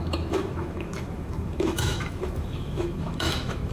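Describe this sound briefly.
Close-up eating sounds of a spicy glass noodle salad: chewing, with a fork and spoon clicking and scraping against the plate.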